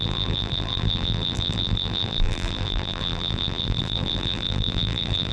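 A high-pitched chirping call, repeated evenly about five or six times a second with a short break in the middle, over a low rumble. A single thump about two and a half seconds in.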